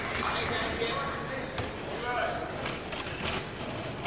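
Low murmur of an arena crowd with faint distant voices, and two sharp knocks, about two seconds and three and a half seconds in.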